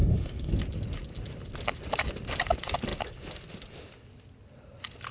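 A player's running footsteps on dry forest leaf litter, thudding heavily on the head-mounted mic for the first second. The steps give way to crackling leaves and rustling gear as he pulls up behind a wooden board, then it goes quieter with a few clicks near the end.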